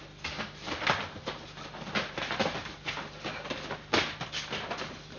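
Irregular soft thuds and rustles of several men rolling and landing on gym mats, mixed with footsteps, over a steady low hum.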